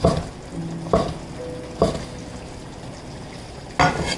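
Kitchen knife slicing through soft sourdough dumpling dough and knocking on a wooden cutting board: four sharp knocks roughly a second apart, the last the loudest.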